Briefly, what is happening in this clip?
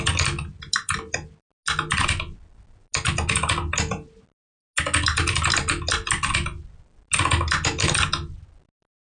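Typing on a computer keyboard: rapid runs of keystrokes in bursts, broken by short pauses.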